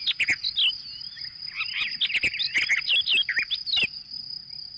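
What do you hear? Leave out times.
A cricket's steady, high-pitched trill, with a songbird singing about five short, varied phrases over it.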